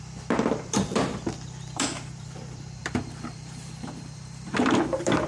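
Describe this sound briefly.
Hand tools at work on top of a Suzuki K6A engine: a ratchet wrench on a long extension clicking in quick runs, mixed with knocks and clatter of tools and parts, as the spark plugs are loosened and removed.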